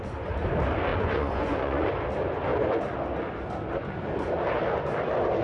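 Fighter jet passing overhead, its engines sounding a loud, rough roar with a crackle that swells about half a second in and stays loud.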